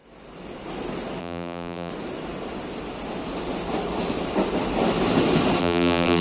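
CPTM electric commuter train approaching along the platform, its running noise rising steadily as it draws nearer and loudest at the end. The sound cuts out completely for a moment just after the start.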